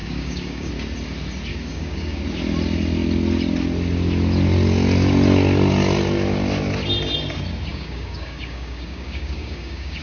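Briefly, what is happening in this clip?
A motor vehicle passes by.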